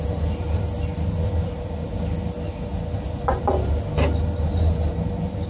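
Two trills of rapid high chirps from a small animal, with two light knocks about three and a half seconds in as a brass burner part is set down on a wooden board, over a steady low hum.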